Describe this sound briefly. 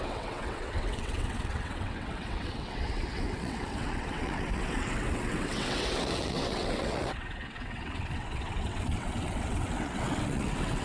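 Wind rumbling on the microphone, with surf breaking and washing up the beach in two louder surges.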